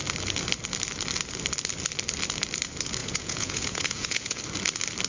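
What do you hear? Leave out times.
Bonfire of freshly cut, leafy olive branches burning with dense, continuous crackling as the green leaves catch fire.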